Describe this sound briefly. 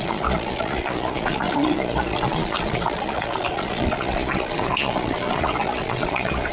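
Spiced water and coconut milk boiling in an open pressure cooker: steady bubbling with small scattered pops. The liquid is at a full boil, ready for the rice to go in.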